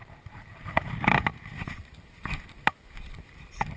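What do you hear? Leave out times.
Footsteps on a muddy trail and the swish of grass and brush against legs and gear as a person walks through overgrown vegetation, with irregular small clicks and knocks.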